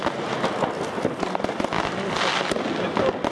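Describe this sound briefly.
New Year's Eve crackling fireworks: a dense, unbroken rain of rapid small crackles and pops from crackling stars.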